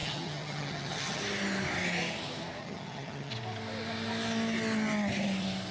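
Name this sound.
race car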